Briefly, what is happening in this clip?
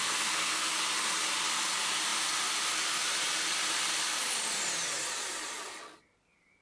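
Drill motor of an ER20 toolpost milling fixture running at about 1,900–2,000 rpm.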